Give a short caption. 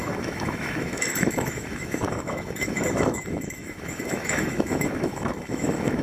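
Mountain bike rattling down a dry, rocky dirt singletrack: knobby tyres rolling and crunching over dirt and stones, with the bike jolting and rattling over bumps.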